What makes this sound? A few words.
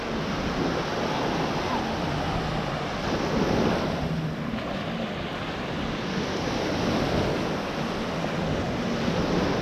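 ocean waves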